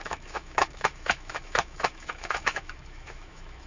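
Tarot deck shuffled by hand: a quick run of crisp card clicks, about five a second, thinning out after about three seconds.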